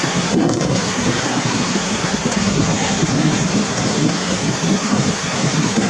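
Wind buffeting the microphone over the rush of surf breaking on a beach; a steady, churning noise with no distinct events.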